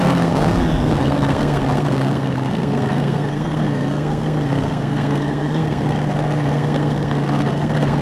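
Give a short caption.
Quadcopter's four Multistar 2212 920kv brushless motors spinning 10x4.5 propellers, a loud steady drone picked up right on the frame with a rush of air.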